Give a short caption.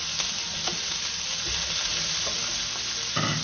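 Chopped onion sizzling steadily in hot olive oil in a frying pan.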